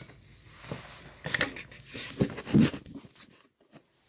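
Handling noise from the phone and a soda can: rustling and a few knocks, the loudest a dull thump nearly three seconds in.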